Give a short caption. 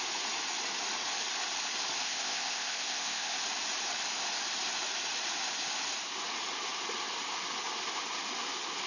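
Small waterfall pouring down a stone wall into a koi pond: a continuous rushing splash. Its tone shifts slightly a few times.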